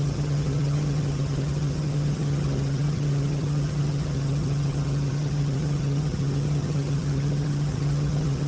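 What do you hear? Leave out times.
Helicopter in flight: its engine and rotor running with an even, unbroken drone, a strong low hum under a rushing, wind-like noise.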